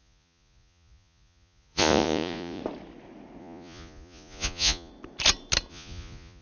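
A single rifle shot from a Ruger Precision Rifle in 6.5 Creedmoor about one and a half seconds in, with a long echoing tail. Nearly three seconds later come four sharp metallic clacks as the bolt is worked to chamber the next round.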